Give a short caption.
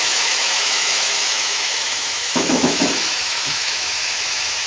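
Blended chili and tomato paste hitting hot oil in a wok, starting with a sudden loud sizzle and slowly dying down as it keeps frying.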